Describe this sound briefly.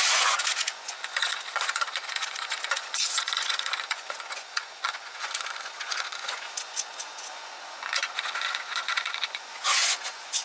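Sheet-metal top cover of a Technics SU-V50 stereo amplifier being slid into place and its case screws driven in with a screwdriver: a dense run of metallic clicks, scrapes and rattles.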